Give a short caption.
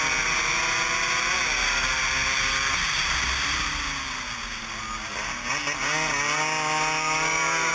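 Small two-stroke single-cylinder racing motorcycle engines of the AX 100 class, heard from on board at speed. The revs climb in pitch, drop at each gear change, and fall away as the rider backs off for corners, with wind rushing over the microphone.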